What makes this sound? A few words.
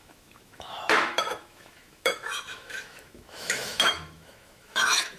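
cutlery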